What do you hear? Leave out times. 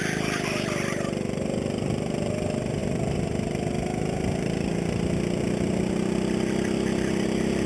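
Go-kart engine at full throttle, heard from the kart itself.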